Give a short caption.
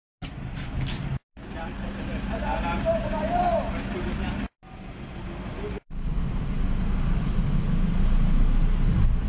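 Vehicle engine and road noise heard from inside the cabin.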